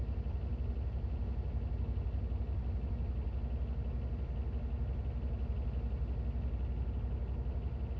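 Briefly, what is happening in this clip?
Cat D11T bulldozer's C32 V12 diesel engine idling steadily, a low rumble heard inside the cab.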